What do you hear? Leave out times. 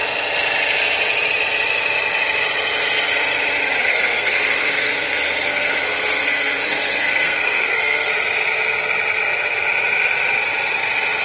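Radio-controlled scale wheel loader whirring steadily as it drives, the sound of its small motors, gearing and hydraulics, with a low hum that dips briefly a few times.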